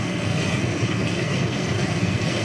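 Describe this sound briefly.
Tap water running into a kitchen sink while something is rinsed by hand.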